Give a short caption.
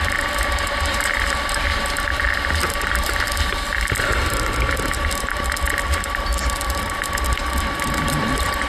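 Underwater ambience picked up through a diving camera's housing: a steady low rumble with two even hum tones, and scattered clicks and crackles throughout.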